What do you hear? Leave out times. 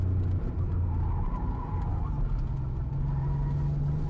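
1988 Porsche Carrera 3.2's air-cooled flat-six engine working hard on an autocross run, heard loud from inside the cabin, its pitch rising and falling again and again as the throttle is worked through the cones.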